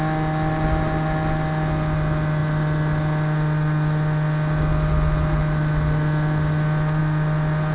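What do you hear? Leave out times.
Motor and propeller of a radio-controlled canard model plane running at a steady throttle in flight: a steady drone with a thin high whine above it that dips slightly in pitch now and then, over an uneven low wind rumble on the microphone.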